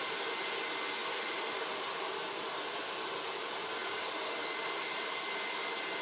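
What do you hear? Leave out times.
Kyone handheld hair dryer running continuously while blow-drying hair.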